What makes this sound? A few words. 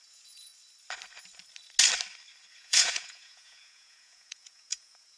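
shotgun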